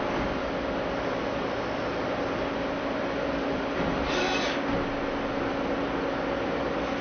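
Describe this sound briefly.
Citizen A32VII Swiss-type CNC automatic lathe cutting a small metal part: a steady machine whine with cutting noise, its tone shifting several times as it goes.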